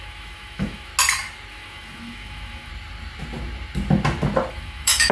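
A metal spoon clinking and scraping against a small ceramic bowl and a metal roasting tray as marinade is spooned out and stirred. There is one sharp clink about half a second in, then a quicker run of clinks and scrapes over the last two seconds, loudest near the end.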